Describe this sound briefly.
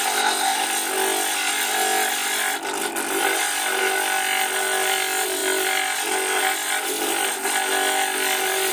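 Stone being ground against the spinning disc of a wet flat-lap lapidary grinder while a cabochon's edges are shaped: a steady grinding hiss over the machine's motor hum.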